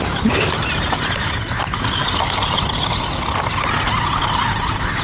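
Off-road RC toy car running over stones: a faint whir of its small motor with scattered light clicks and knocks.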